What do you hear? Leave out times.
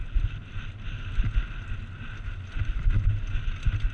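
Mountain bike running fast down a rocky singletrack, heard from a rider-mounted camera: wind rumbling on the microphone, with steady rolling noise and frequent short jolts and rattles as the bike hits stones.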